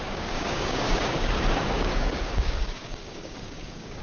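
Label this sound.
wind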